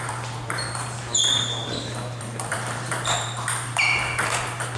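Table tennis rally: the ball clicking back and forth off the Donic table and the players' paddles, a few hits a second, some hits ringing with a short high ping.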